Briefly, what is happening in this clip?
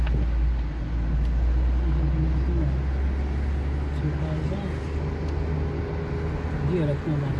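Car driving along a road, heard from inside the cabin: a steady low rumble of engine and tyres that swells and eases with speed.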